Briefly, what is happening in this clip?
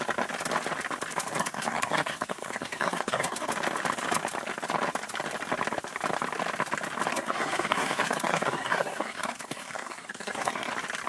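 Steady rain falling: a dense, even hiss with many small drop ticks throughout.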